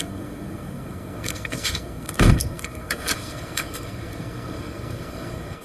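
Exterior door knob and door being tried: light clicks and rattles, then one loud thud about two and a half seconds in, followed by a couple more clicks, over a steady low rumble.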